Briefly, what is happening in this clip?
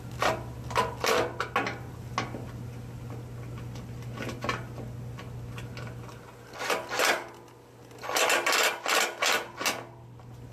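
Clicks and knocks of a round headlight housing being pushed and worked into its opening in a riding mower's plastic hood, in several short runs.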